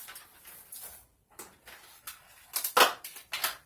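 Handling noises: a sheet of paper rustling as it is put down, with a few short, sharp clatters, the loudest about three seconds in.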